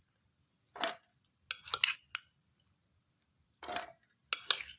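A metal spoon clinking against dishes as boiled chillies, shallots and garlic are spooned into a food chopper's bowl: a few short, sharp clinks about a second in, a quick cluster around two seconds, and two more near four and five seconds.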